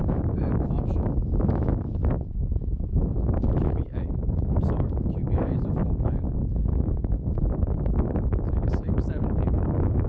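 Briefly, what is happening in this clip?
Wind buffeting the camera microphone: a loud, steady low rumble broken by irregular gusts.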